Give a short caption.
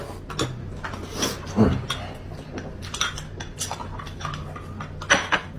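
Metal spoon and chopsticks clinking and scraping against glass bowls while eating, with several loud slurps of noodles.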